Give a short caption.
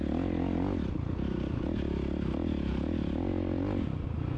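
Dirt bike engine running hard along a dirt track.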